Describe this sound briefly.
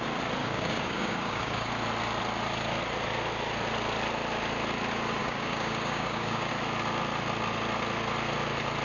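Single-cylinder snowblower engine running steadily, just pull-started from cold.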